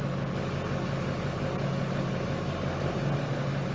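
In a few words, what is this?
diesel engine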